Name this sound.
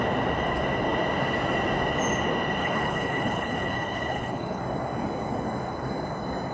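subway train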